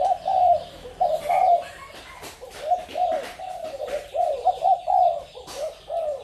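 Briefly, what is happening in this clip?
Spotted doves cooing over and over, one short coo phrase after another with brief pauses between runs.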